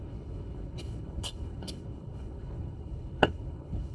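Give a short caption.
Stone pestle crushing and grinding chopped ingredients in a shallow stone mortar: irregular scraping, with sharp knocks of stone on stone.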